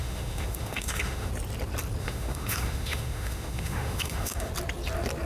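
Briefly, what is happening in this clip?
A man chewing and biting grilled Isan sausages up close, with wet smacks and sharp clicks of the mouth scattered throughout over a steady low rumble.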